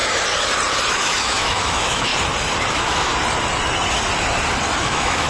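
Several 1/8-scale off-road RC buggies racing away from the start on a sandy dirt track, a steady hissing rush of motors and tyres on loose sand.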